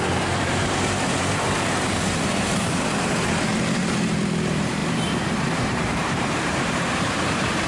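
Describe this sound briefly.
Continuous road noise of a motorcycle ride through city traffic: an even rush of wind and tyre noise with the motorcycle engine running underneath.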